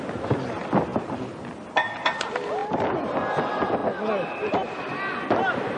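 Match audio from a pro wrestling bout: repeated sharp slaps and thuds of bodies hitting the ring, with voices shouting over them.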